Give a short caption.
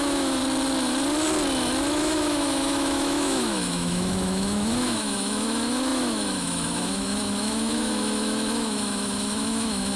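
FPV quadcopter's electric motors and propellers buzzing loud and close, heard from its onboard camera, the pitch rising and falling constantly with the throttle.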